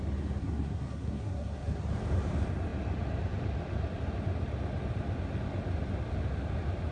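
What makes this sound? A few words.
airplane engine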